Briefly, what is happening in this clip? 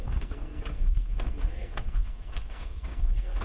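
Footsteps knocking irregularly on wooden boardwalk planks, over a steady low rumble.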